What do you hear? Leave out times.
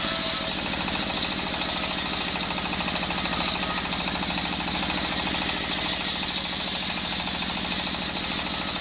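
Belt-driven circular saw bench running steadily while its blade rips coconut-wood planks lengthwise into rafter strips.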